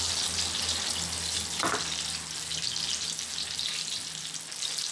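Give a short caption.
Chicken wings deep-frying in hot oil in a steel wok.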